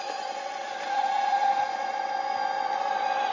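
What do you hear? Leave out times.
Radio-controlled 6x4 dump truck's electric drive motor and gearbox giving a steady high whine while it tows two trailers.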